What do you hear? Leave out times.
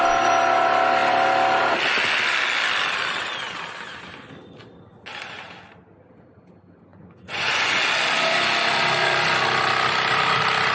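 Ingco 650 W variable-speed jigsaw cutting through wooden boards, its motor and reciprocating blade running with a steady buzz.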